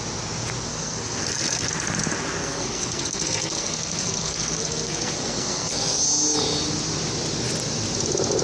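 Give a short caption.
Periodical cicadas: a steady high-pitched chorus.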